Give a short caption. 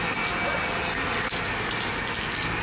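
Green pea pod being split open by hand: a few faint, crisp clicks over a quiet background.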